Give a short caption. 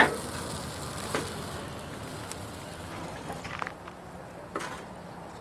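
Crepe batter sizzling on a hot griddle over a small wood-fired folding stove.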